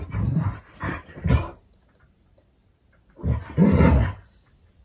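Alaskan malamutes, an adult and a puppy, play-fighting with dog growls: a few short growls in the first second and a half, then one louder growl of about a second past the three-second mark.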